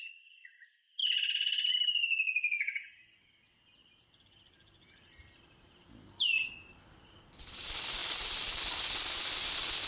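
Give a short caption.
Bird calls. A sharp call comes first.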